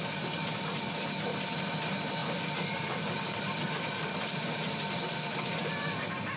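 A motor running steadily: a continuous mechanical drone with a few steady tones in it.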